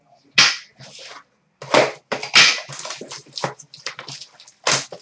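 Clear plastic shrink-wrap being torn off a sealed box of trading cards: several sharp snaps, the loudest about a second, two and two and a half seconds in, with crinkling and rustling of plastic and cardboard between them.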